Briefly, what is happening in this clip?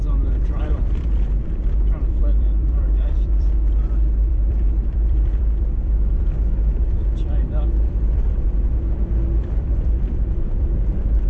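A vehicle driving on an unsealed dirt road, heard as loud, steady road rumble and wind buffeting on the microphone, broken by frequent knocks and rattles from the rough surface.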